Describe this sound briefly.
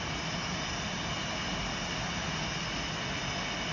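Blue Angels F/A-18 Hornet jet engines idling on the ramp before taxi: a steady rush of jet noise with a high whine made of several held tones, unchanging throughout.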